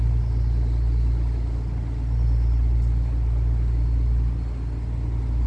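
A boat's engine running steadily under way, heard from on board as a deep, constant hum with a hiss of wind and water over it.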